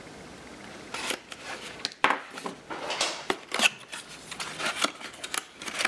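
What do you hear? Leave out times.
Small cardboard box being opened by hand.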